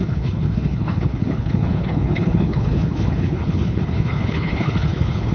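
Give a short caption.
Hitachi Zaxis 130 amphibious excavator's diesel engine running steadily as the machine travels on its pontoon tracks, with scattered light clicks and clanks.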